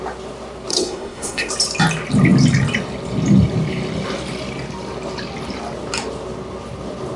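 Liquid poured from a glass measuring jug into an empty stainless steel pot, splashing onto the metal bottom for about two seconds, then thinning to a trickle and drips.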